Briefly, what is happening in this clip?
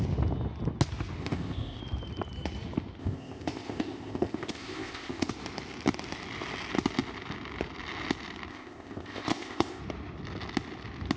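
Aerial fireworks display.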